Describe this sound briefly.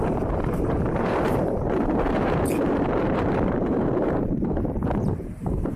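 Loud, steady wind noise buffeting the phone's microphone while moving along a road, dropping briefly a few times.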